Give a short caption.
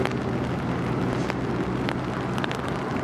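Raindrops ticking steadily on an umbrella, over the low steady drone of a passing bulk freighter's engine, which fades as the ship moves away.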